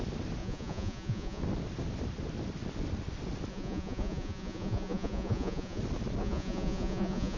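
Wind buffeting the microphone aboard a moving lake boat, a loud, fluctuating rushing rumble that is strongest in the low range.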